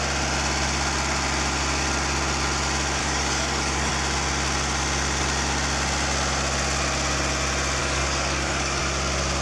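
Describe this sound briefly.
Heavy diesel engine running.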